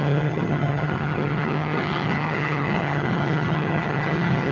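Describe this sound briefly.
Motorcycle traffic passing close by on the road, engines running steadily over road noise.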